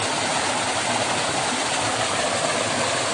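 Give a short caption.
Small waterfall and rocky stream rushing, a steady, even rush of water.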